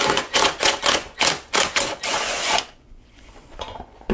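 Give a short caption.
Craftsman cordless screwdriver backing out a bolt from a Honda XR100R's plastic side panel: a quick run of rattling clicks ending in a short whir.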